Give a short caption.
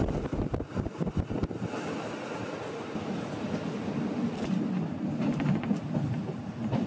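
Rhaetian Railway Bernina line train running along the track, heard from inside the carriage: wheels clicking and knocking over the rails with a running rumble.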